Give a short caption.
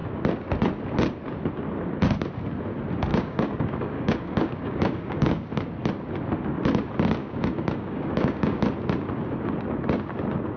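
Massed fireworks going off all around.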